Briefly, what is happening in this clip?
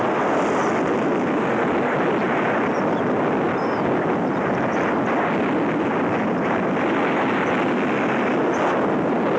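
Steady rush of wind buffeting the microphone of a camera in a car travelling at speed, mixed with engine and tyre noise.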